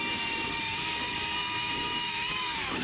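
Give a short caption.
Small FPV quadcopter's brushless motors whining, heard close up from the craft itself.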